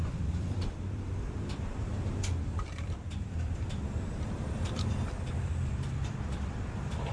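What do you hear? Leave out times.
Truck engine idling steadily, a low rumble, with scattered light clicks and taps over it.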